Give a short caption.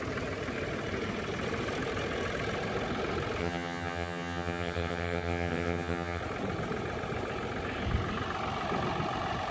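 Blue Ford tractor engine running steadily while the tractor drives and turns with a mounted plough.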